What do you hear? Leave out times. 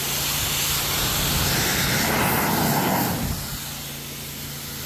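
Forced-air car-drying blower running through a flexible hose, its air blast hissing as the nozzle is swept over wet paint and glass. The blast rises and falls in loudness over a steady motor hum.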